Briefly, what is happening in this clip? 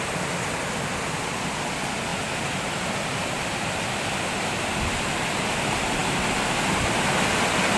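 Rushing water of a mountain stream cascading over rocks.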